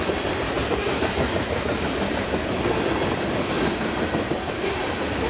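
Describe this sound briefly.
Loaded coal hopper cars of a unit coal train rolling past at a steady pace: a continuous loud rumble and clatter of steel wheels on the rails. A few brief, sharp, high metallic sounds cut through it.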